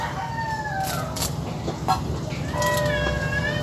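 A rooster crowing faintly: a short falling call at the start, then a longer crow about three seconds in.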